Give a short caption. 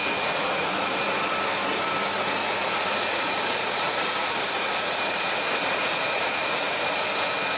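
Bosch canister vacuum cleaner running steadily, a rush of air with a constant high whine over it.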